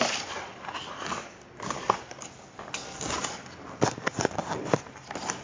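Stiff pages of a hardcover picture book being handled and turned: paper rustling and flapping, with a few sharp taps in the second half.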